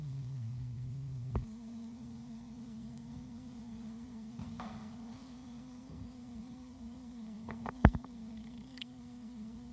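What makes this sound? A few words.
hum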